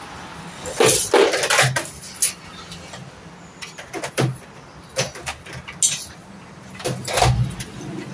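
A plastic coiled garden hose being gathered up and hung on the wall, its coils and plastic nozzle and fittings clacking and knocking irregularly. The loudest knocks come in a pair about one and a half seconds in and again near the end.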